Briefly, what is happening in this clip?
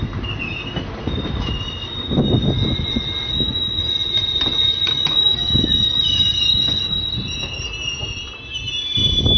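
Shosholoza Meyl passenger coaches rolling past, with a low rumble and wheels clicking over the rail joints.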